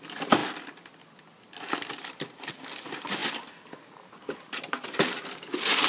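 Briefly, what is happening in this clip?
Tissue paper in a shoebox crinkling and rustling in irregular bursts as a pair of canvas sneakers is handled.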